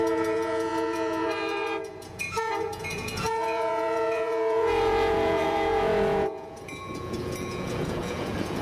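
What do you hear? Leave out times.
Commuter train horn sounding a long chord as the Coaster train approaches a grade crossing, over the train's steady rumble and the repeating ding of the crossing bell.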